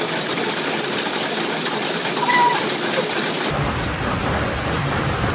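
Steady rain falling, an even hiss with no pauses; it turns fuller and lower a little past halfway.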